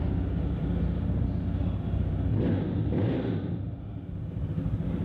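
Motorcycle engine running steadily, swelling louder twice near the middle.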